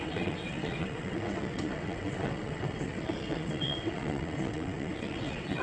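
Raw ground-beef meatballs sizzling and crackling in hot oil in a stainless-steel skillet as more are set into the pan to brown.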